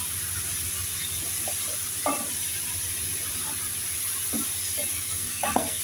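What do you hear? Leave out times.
Chicken pieces, chopped tomato, green pepper and onion sizzling steadily in butter in a pot while being stirred with a wooden spatula.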